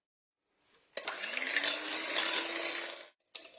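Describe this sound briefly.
Electric hand mixer whipping cream in a glass bowl.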